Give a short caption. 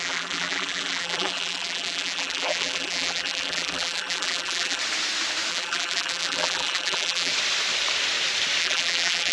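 Steady rushing of water from a rock waterfall pouring into a pool, swelling a little louder in the later part.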